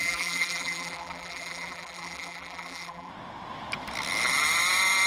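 Clicker ratchet of a Penn International big-game reel buzzing as line is pulled off the spool: a shark running with the bait. The buzz eases off in the middle and picks up again about four and a half seconds in.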